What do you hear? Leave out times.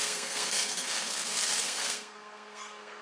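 Arc welding on 2x2 steel tubing.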